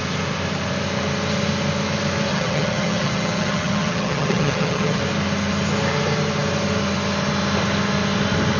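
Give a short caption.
Hitachi Zaxis 200 crawler excavator's diesel engine running steadily as the machine digs, a deep, even drone.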